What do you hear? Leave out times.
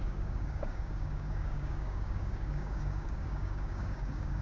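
Yamaha 115 outboard motor running steadily at trolling speed, with wind and water rushing past the moving boat.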